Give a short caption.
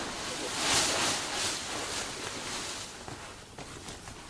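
Fresh-picked tea leaves, a plastic woven sack and a tarp rustling loudly as the leaves are spread out by hand and poured from the sack onto a pile. The rustling comes in waves with brief pauses.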